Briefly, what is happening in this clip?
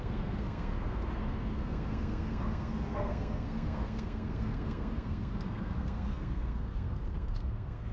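Steady low rumble of riding a bicycle along a city street.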